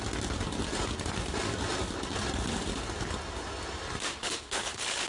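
Ground fountain firework spraying sparks, hissing with rapid crackling pops. From about four seconds in it breaks into louder, dense crackling bursts, described as loud.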